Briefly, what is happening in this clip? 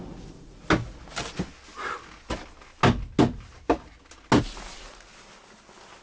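Heavy ski boots knocking and thudding on a van's metal entry step and wooden floor as someone climbs in and sets gear down.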